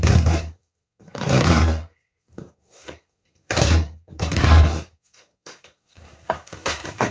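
Packing tape being ripped and peeled off a cardboard box by hand, in three long tearing pulls, followed by scattered short scratches and crinkles of tape and cardboard.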